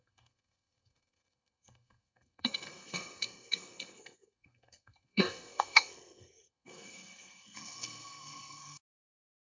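KitchenAid stand mixer whisking whipping cream, with sharp clicks and knocks as a spatula scrapes and taps a ceramic bowl. The sound cuts in and out abruptly, with stretches of silence between short fragments.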